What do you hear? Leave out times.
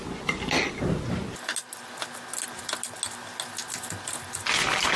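Kitchen food-prep sounds.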